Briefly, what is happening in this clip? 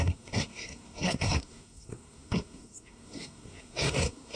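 Pentel PG5 mechanical pencil with an mpingo wood barrel writing cursive on lined paper.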